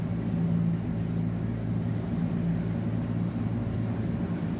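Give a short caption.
Steady low machine hum with a constant pitch.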